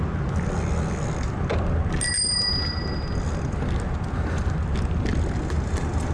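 Bicycle bell rung with a quick ding about two seconds in, its bright ring fading over about a second, over a steady low rumble of wind and road noise from riding.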